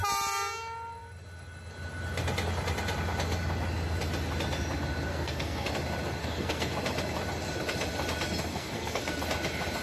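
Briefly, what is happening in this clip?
Diesel passenger train.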